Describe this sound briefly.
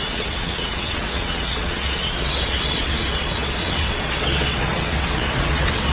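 Crickets and other night insects chirring steadily and faintly.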